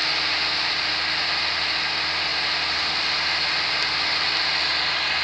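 Heavy diesel engine of construction machinery running steadily under a constant hiss.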